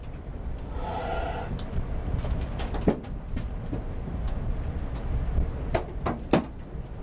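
Large hailstones hitting a Toyota Prius's body and windshield in sharp, irregular knocks, heard inside the cabin over a steady rumble of wind and road noise.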